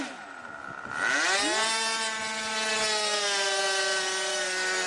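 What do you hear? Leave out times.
Model airplane's small nitro engine running together with its electric ducted fans.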